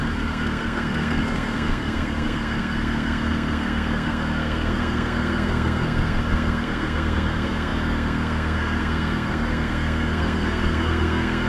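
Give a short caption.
ATV engine running at a steady cruising speed, heard from on board the machine, with a few short knocks from bumps on the dirt track.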